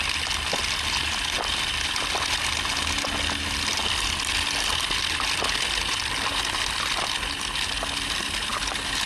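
Small electric motor of a toy RC truck whirring faintly as its tyres roll over loose gravel, a steady hiss with scattered crunching clicks.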